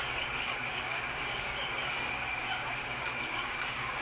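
Pan of whole eels with black beans and chilies cooking on the stove: a steady hiss over a faint low hum, with a couple of light clicks near the end.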